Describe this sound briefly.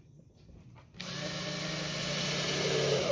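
Ryobi cordless drill boring pilot holes into a wooden planter box: two short runs of the motor.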